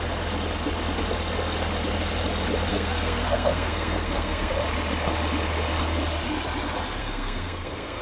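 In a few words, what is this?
outboard motor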